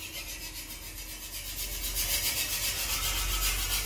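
Handling noise from a hand-held camera being moved: a rubbing, rasping hiss over a low rumble, growing steadily louder.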